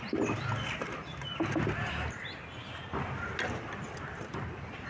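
Firewood sticks knocking and scraping as they are pushed into a clay mud stove, with a few sharp wooden knocks spread over several seconds. Faint bird chirps are heard in the background.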